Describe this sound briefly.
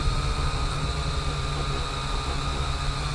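Drone's electric motors and propellers whining steadily, heard from a camera carried on the drone, the pitch wavering slightly as it flies. A heavy low rumble of wind and vibration lies underneath.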